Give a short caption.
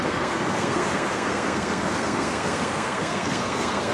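Freight train of loaded railroad tank cars rolling steadily past at close range, steel wheels running over the rails in a continuous clatter.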